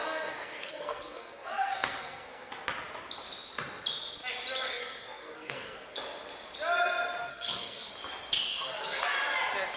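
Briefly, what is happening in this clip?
A basketball dribbling and bouncing on a hardwood gym floor during play, with players' and spectators' voices and shouts echoing around the gymnasium.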